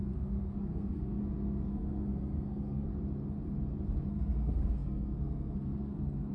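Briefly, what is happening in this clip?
Inside a 2005 Mercedes-Benz OH1728 bus under way: its rear-mounted diesel engine and ZF automatic transmission run steadily under road rumble.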